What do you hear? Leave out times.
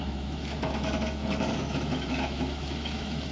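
Hyundai 210 crawler excavator's diesel engine running steadily, with repeated knocks and clatter of earth and stones as the bucket digs into the bank and dumps its load into a tipper truck.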